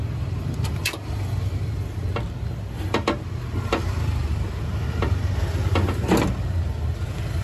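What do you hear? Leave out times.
Scattered metallic clicks, knocks and scrapes of a 10 mm socket and extension bar being turned by hand on a power-window regulator bolt inside a car door, over a steady low hum.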